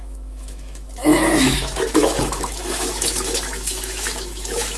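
Water splashing and pouring onto a concrete bathroom floor as feet are washed, starting suddenly about a second in and running on steadily.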